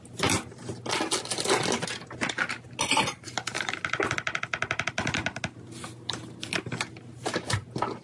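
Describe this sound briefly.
Kitchen prep handling sounds: scattered clicks and taps of a metal spoon and glass measuring cup, with bursts of rustling as packets are handled and powders are tipped into a plastic mixing bowl.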